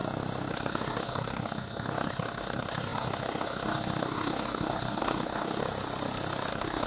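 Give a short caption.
Helicopter's turbine engines and rotors running steadily at close range, a continuous whine and whoosh of the main rotor and ducted fenestron tail rotor.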